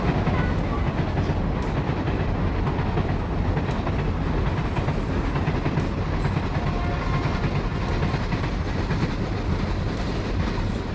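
Passenger train crossing a long railway bridge: a steady rumble of wheels on the rails, with light clacking.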